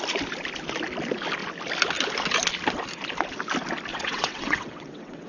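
Water splashing and trickling, with many small sharp clicks and knocks, easing off about four and a half seconds in.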